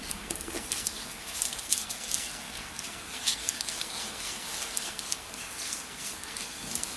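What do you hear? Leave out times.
A wooden stick stirring two-part epoxy on a sheet of sandpaper, scraping and ticking faintly against the paper in quick irregular strokes.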